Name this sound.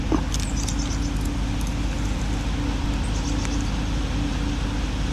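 ambient noise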